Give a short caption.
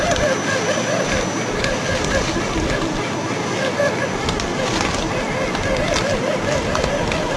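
Electric motor and gears of an Axial SCX10 radio-controlled scale crawler whining as it creeps up a tree trunk, with a few sharp clicks.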